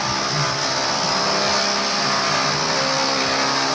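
An electric power tool's motor running steadily at an even pitch and loudness.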